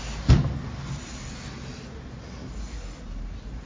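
Hands and yarn rubbing and rustling across a paper sheet, with one sharp thump about half a second in.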